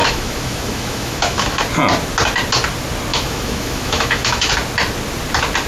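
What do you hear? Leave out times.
Typing on a computer keyboard: scattered keystrokes at an uneven pace.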